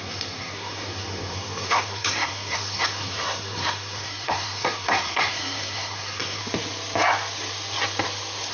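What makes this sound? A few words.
frying pan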